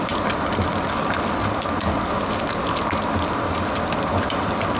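Tomato and serrano salsa simmering in a stainless steel pot: a steady low hiss with scattered light clicks and pops.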